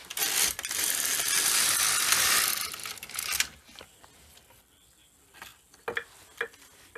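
LK150 knitting machine carriage pushed across the needle bed to knit a row, a loud sliding rattle lasting about three seconds. A few light clicks follow.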